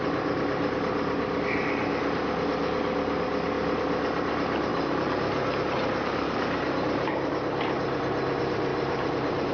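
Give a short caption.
John Deere 6430 tractor's four-cylinder diesel engine running at a steady speed, with a constant tone over it.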